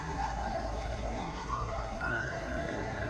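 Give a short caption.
Fire engine sirens heard from inside the cab.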